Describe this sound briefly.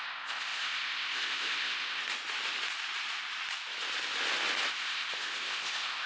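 Massed automatic gunfire: many machine guns firing at once in dense, near-continuous rapid shots that swell and ease.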